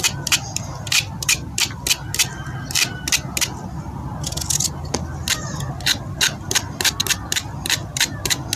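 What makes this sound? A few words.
knife scraping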